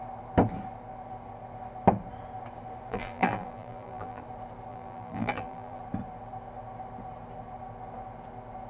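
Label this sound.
exhaust header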